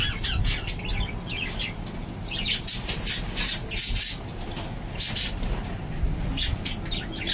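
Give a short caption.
Birds chirping and squawking in short, scratchy, high calls that come in clusters again and again.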